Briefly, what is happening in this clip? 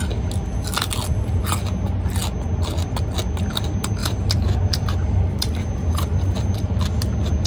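Close-up mouth sounds of eating a rice-noodle salad with crunchy pig's ear.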